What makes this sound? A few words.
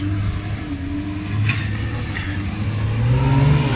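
car engine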